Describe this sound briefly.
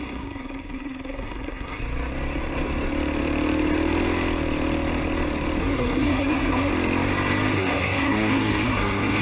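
Kawasaki KFX 450R quad's single-cylinder four-stroke engine running under way, its pitch rising and falling repeatedly as the throttle is worked.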